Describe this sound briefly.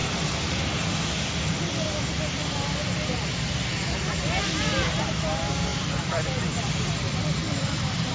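A steady, loud rumble of engine noise, aircraft-like.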